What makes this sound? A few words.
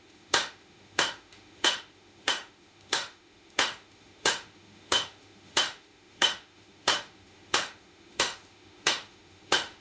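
hammer on anvil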